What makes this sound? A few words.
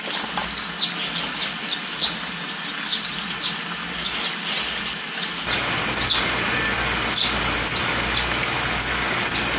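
birds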